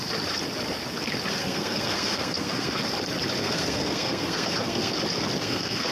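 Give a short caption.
Wind buffeting the microphone over the rush of water along the hull of a small boat under way, a steady noisy rush with no clear engine note.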